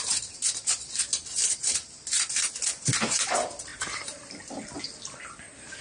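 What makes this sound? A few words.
leaves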